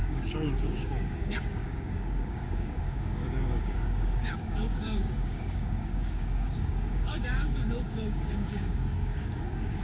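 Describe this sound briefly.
Steady low rumble of city traffic noise, with people's voices breaking in now and then.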